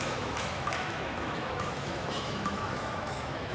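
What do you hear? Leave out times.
Badminton rally.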